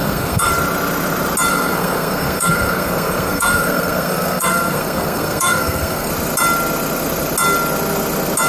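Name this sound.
crossing bell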